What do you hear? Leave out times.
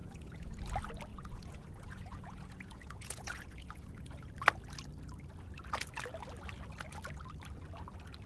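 Small waves lapping and splashing irregularly against the rocks at the water's edge.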